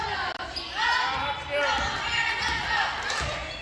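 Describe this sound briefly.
Basketball dribbling on a hardwood gym floor with repeated bounces, under voices calling out across a large, echoing gym.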